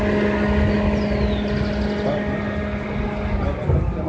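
Steady hum of an idling car engine, which stops shortly before the end.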